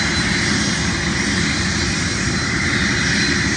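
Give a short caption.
Aircraft engines running steadily as a business jet and a twin turboprop land and taxi, a continuous engine hum and rush.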